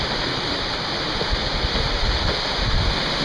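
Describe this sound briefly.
Steady rushing of a creek flowing through the canyon below, with an uneven low rumble under it.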